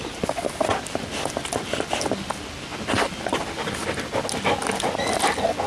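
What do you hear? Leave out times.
Barbet dog licking and gnawing a large raw meaty bone.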